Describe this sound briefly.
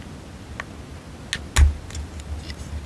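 Small hard plastic model-kit parts handled and pressed together by hand: scattered light clicks and rattles.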